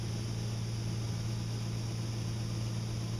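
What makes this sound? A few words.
combine engine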